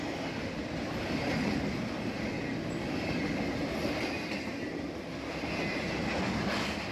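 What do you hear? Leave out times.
Freight cars of a long intermodal train rolling past close by: a steady rumble of steel wheels on rail.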